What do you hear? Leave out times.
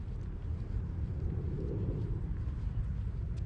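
Steady low outdoor rumble.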